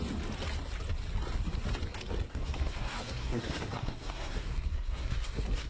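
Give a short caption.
Wind buffeting the microphone on a boat at sea, with water noise: a steady rush, heaviest in the lows, broken by many small pops and knocks.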